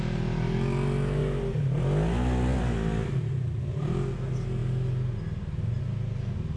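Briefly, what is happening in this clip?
Off-road vehicle engine revving.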